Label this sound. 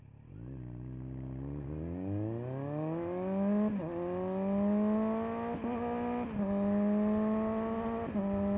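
motorcycle exhaust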